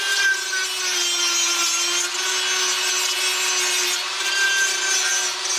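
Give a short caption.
High-speed die grinder with a burr grinding out a bolt hole in a steel plate, running continuously with a steady whine whose pitch sags and recovers as the bit bites into the metal.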